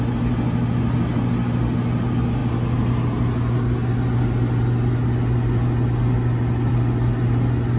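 Steady low background hum that holds the same level and pitch throughout.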